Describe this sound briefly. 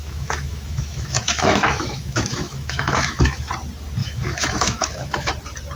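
Paper pages of a picture book being leafed through one after another.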